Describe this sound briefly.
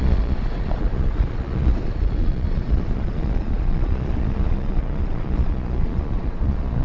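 Steady road and wind noise from a car on the move, a loud, unbroken low rumble with wind buffeting the microphone.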